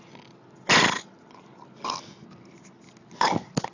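Pitbull puppy playing at close range, giving short, loud barks, the first and loudest about a second in, with a sharp click near the end.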